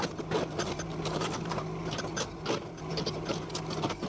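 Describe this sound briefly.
NT18K mini excavator's engine running steadily.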